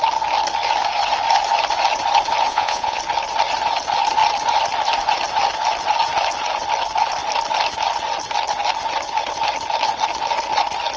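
Comandante C40 hand coffee grinder being cranked, coffee beans crunching steadily and rapidly between the burrs, set to 13 clicks for a finer grind.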